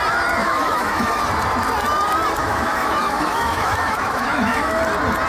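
Large crowd of men and boys shouting and cheering, many voices overlapping at a steady, loud level.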